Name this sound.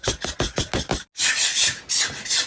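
punching bag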